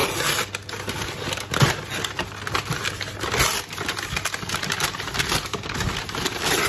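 Brown paper bag crinkling and rustling as it is unrolled and handled, with a few sharper knocks along the way.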